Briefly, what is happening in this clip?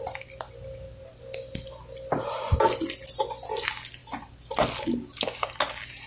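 A plastic spoon stirring cooked macaroni, peas and carrots in a stainless steel pot: faint wet squishing with irregular taps and scrapes of the spoon against the pot.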